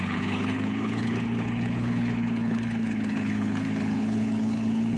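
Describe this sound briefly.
Tank engines running: an M24 Chaffee, powered by twin Cadillac V8s, drives with a steady engine note and a wavering higher squeal.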